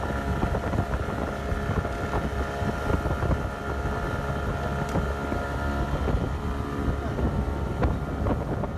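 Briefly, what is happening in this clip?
Small motorboat running at speed, with wind buffeting the microphone and rushing water.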